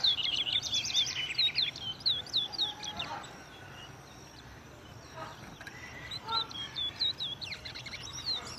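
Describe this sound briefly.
Caged towa-towa, a Guyanese seed finch, singing.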